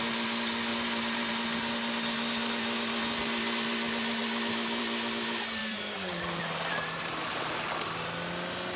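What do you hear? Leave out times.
Two car burnouts, one after the other.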